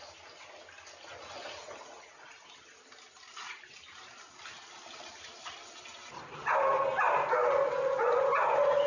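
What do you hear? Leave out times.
Handheld shower head spraying water over a cat's fur, a soft steady hiss.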